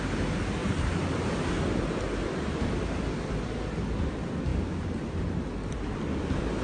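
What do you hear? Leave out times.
Sea surf washing onto a sandy beach and rocks.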